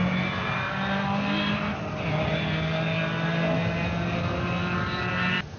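Ford Escort rally car's 1600cc stage-3 engine held at high revs flat out, with a quick upshift about one and a half seconds in, then cutting off suddenly near the end.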